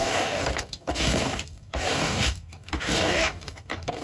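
Paper being rubbed and handled on a cutting mat: several short rough, rustling bursts with brief quiet gaps between them.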